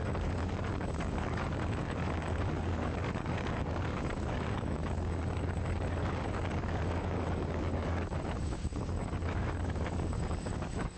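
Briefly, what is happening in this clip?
DJI F550 hexacopter's six brushless motors and propellers running steadily, heard from a camera on the frame, with a constant low hum and a thin steady high whine. Air rushes over the microphone throughout.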